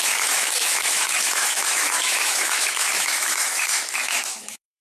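Audience applauding, dense clapping that thins out near the end and then cuts off abruptly just under five seconds in.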